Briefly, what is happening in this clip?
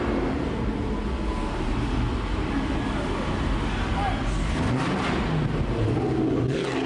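A steady din of car engines and crowd chatter as show cars drive slowly past.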